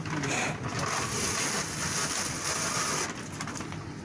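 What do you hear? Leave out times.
Backing paper being peeled off a self-adhesive 3D foam brick wall panel, with the panel handled.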